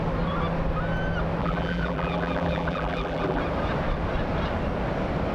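Harbour ambience: steady wind and water noise with a low, steady engine hum from a passing container ship and its tug. Birds call twice, about one and two seconds in, followed by several quick high chirps.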